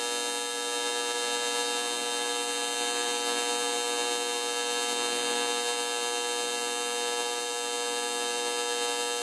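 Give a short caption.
TIG welding arc from a Miller Dynasty 300 buzzing steadily as a small weld puddle forms.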